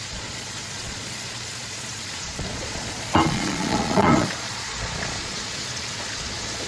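Sliced onions and green peppers sizzling steadily in palm oil in a frying pan, with two brief louder knocks a little past the middle.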